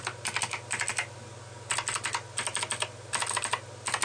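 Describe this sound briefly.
Typing on a Logitech G Pro mechanical keyboard with GX Blue clicky switches: quick runs of sharp clicking keystrokes separated by short pauses.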